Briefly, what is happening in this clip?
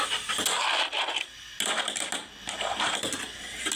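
Hard objects knocking, clicking and scraping on a wooden desk under quick hand movements: an irregular run of sharp clicks with short scrapes between them.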